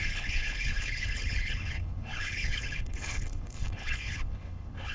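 Spinning reel whirring in high-pitched bursts as a hooked small bass is played on the line, with short breaks about two seconds in and again near the end.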